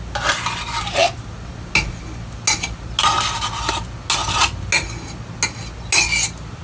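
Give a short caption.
A metal spoon scraping tomato paste out of a small can into a crockpot.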